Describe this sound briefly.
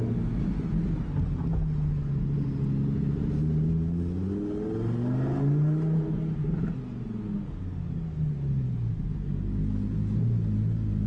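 Lamborghini Huracan Performante's 5.2-litre V10 heard from inside the cabin: idling steadily.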